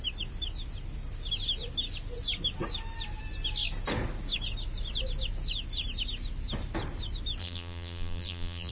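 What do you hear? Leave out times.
Domestic chicks peeping in dense runs of short, high, falling chirps, with a hen clucking now and then and a few sharp taps.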